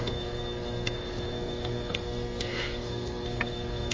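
Steady electrical hum, with a few faint irregular clicks and a short rustle as bare wire ends are twisted together by hand.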